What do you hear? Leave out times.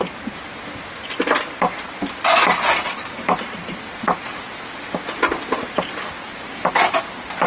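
Kitchen knife chopping mushrooms on a wooden cutting board.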